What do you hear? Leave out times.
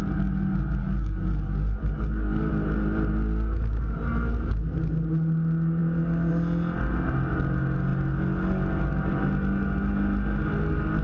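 Race car engine heard from inside the cockpit, running hard on track, its pitch climbing and dropping repeatedly with throttle and gear changes.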